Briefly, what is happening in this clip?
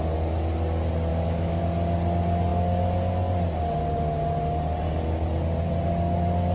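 A NABI 42 BRT transit bus heard from inside while under way: a low engine drone with a drivetrain whine that rises and falls with speed.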